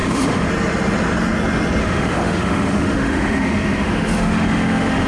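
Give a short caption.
Volvo EC700B excavator working while loading trucks: its diesel engine runs steadily under load.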